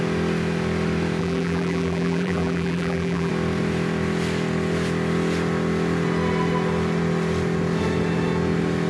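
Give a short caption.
Motorboat engine running steadily at an even pitch.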